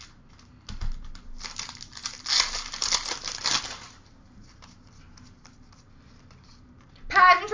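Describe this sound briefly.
2021-22 Upper Deck SP Authentic Hockey box and card packs being torn open: several bursts of tearing and crinkling wrapper, with light knocks and clicks as packs and cards are handled.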